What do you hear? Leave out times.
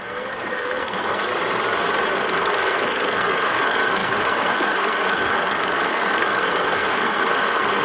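Film projector running.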